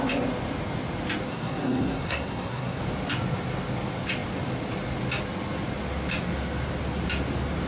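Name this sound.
clock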